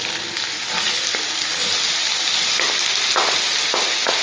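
Chopped onions hitting hot oil in a nonstick pan and sizzling, starting suddenly and holding steady. In the second half a wooden spatula gives four or five short knocks as it scrapes the last onions out of a bowl.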